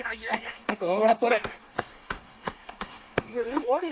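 Footsteps of several people climbing rough earthen steps on a trail, a quick run of sharp step sounds, with voices calling out between them.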